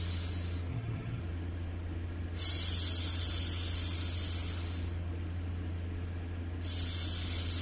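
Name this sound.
shushing voice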